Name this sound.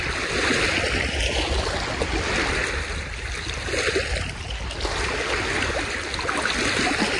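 water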